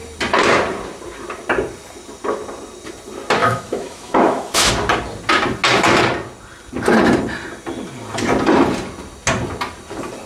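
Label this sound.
lumber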